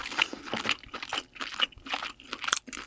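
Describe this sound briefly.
Close-miked chewing of steamed lobster meat: a dense run of small clicks and smacks from the mouth.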